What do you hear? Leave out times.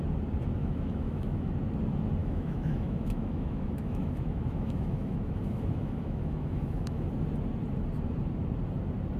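Car driving at steady speed on a highway, heard from inside the cabin: a constant low rumble of tyres and engine.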